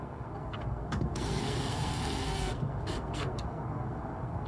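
DeWalt 12V cordless impact driver running for about a second and a half, driving in a cover screw, starting a little over half a second in. A few light clicks of the bit on the screw come just before and after it.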